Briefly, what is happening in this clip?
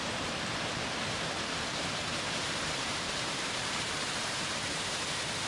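Steady rushing of a waterfall cascading down a rock face, growing slightly louder over time.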